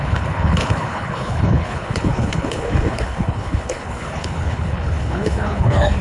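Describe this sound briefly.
Sharp slaps of a roundnet ball being hit by hands and bouncing off the net, a few times.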